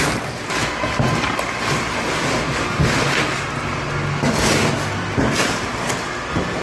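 A plastic-wrapped cardboard box being handled and unwrapped: rustling and scraping of plastic sheeting and cardboard, with scattered short taps and knocks.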